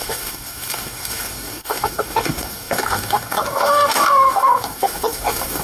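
Backyard hens clucking in a run of short, quick calls that start about one and a half seconds in and get busier and louder toward the middle.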